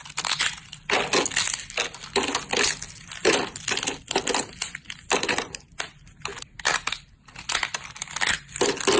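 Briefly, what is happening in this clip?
Thin dry soap plates snapped and crumbled between the fingers: a dense, irregular run of crisp cracks and crunches.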